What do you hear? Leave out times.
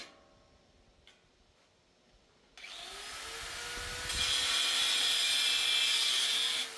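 Handheld electric angle grinder grinding sheet metal.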